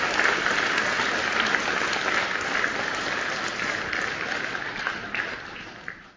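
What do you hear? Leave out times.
Audience applauding.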